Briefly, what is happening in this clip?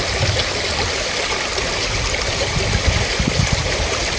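Small stream running steadily.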